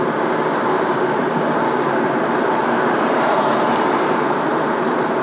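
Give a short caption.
Steady road and engine noise of a car driving at city speed, heard from inside the cabin, with a few faint clicks now and then.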